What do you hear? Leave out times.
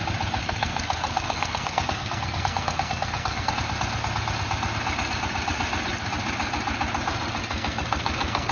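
Single-cylinder diesel engine of a compact 4WD rotary tiller tractor running steadily with a rapid, even pulse.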